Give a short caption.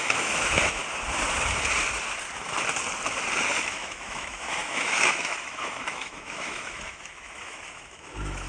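Dry grass stalks rustling against someone pushing through them on foot, in uneven swells.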